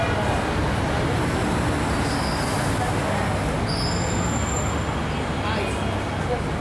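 Busy city street ambience: a steady wash of traffic noise with people talking in the background.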